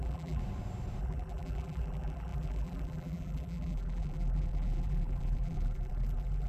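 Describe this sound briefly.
Semi-truck running down the road.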